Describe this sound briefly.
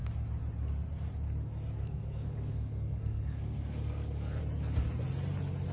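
Jeep Cherokee XJ engine running steadily with a low, pulsing rumble.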